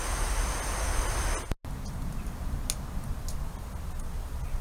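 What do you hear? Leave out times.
Wood-gas stove burning under a steaming kettle: a steady rushing hiss with a low rumble.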